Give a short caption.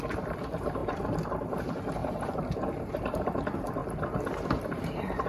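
Stir-fry sizzling and bubbling in a hot wok as two wooden spatulas toss and scrape through the cabbage, pork and noodles, a steady crackle with small clicks. The cornstarch slurry just added to the sauce is heating up.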